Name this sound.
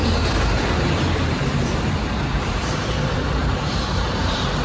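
garbage truck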